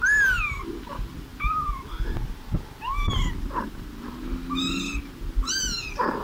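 Kitten mewing: about five short, thin, high-pitched mews that rise and fall in pitch, with a few soft knocks between them.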